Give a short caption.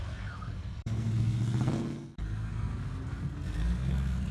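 Car engines running: a steady low rumble.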